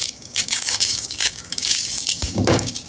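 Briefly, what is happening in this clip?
Crinkling and crackling of aluminium foil shielding and plastic film being unwrapped and peeled off the twisted pairs of a shielded Cat7 ethernet cable, in irregular quick crackles.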